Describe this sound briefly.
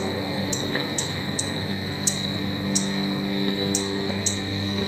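Evening insect chorus of crickets: a steady high drone that runs without a break.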